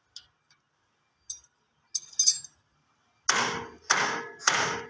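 A few light metallic clinks, then from about three and a half seconds in, evenly spaced ringing metal-on-metal blows, about one every 0.6 s: a tool striking the turbocharger fittings of a 260 tractor while the turbo is being removed.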